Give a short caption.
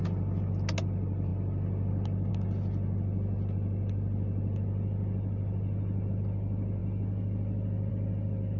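2000 Toyota Tacoma's 2.7-litre four-cylinder engine at cold fast idle just after a 0°F cold start, running steadily at about 1,500 rpm, heard from inside the cab.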